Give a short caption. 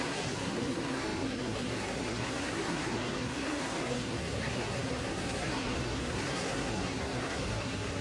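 Railroad cars rolling past close by, a steady loud rumble with steel wheels clicking over the rail joints and a faint squeal from the wheels.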